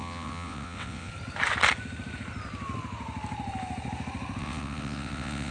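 Small motorcycle engine running with a steady low putter, its pitch rising, dropping and rising again as the rider opens and eases the throttle. A brief burst of noise about one and a half seconds in.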